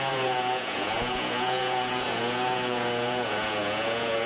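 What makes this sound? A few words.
band saw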